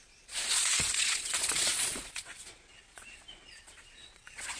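A brief rustling, crackling noise about half a second in, lasting under two seconds, over a quiet outdoor background with a few faint bird chirps.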